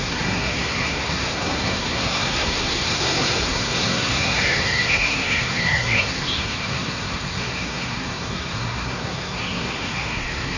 Tech Note : SP-TFB-2 binaural microphones → Olympus LS5, listen with headphones.
Wallonie, België / Belgique / Belgien, 27 May 2022